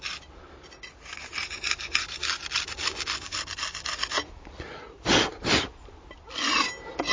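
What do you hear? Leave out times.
A hand scraper rasping along the edge of a concrete wall cap, taking off a rough ridge left in the surface. It goes in two runs of quick short strokes.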